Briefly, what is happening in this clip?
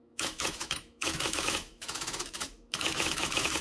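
1980 IBM Selectric III electric typewriter typing rapidly: its golf-ball typing element strikes the cardstock in fast runs of keystrokes, broken by a few short pauses. A steady motor hum shows through in the pauses.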